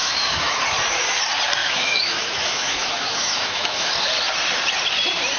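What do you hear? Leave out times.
Several 1/8-scale nitro RC cars running together, their small two-stroke glow engines making a high whine that keeps rising and falling in pitch as the cars accelerate and back off.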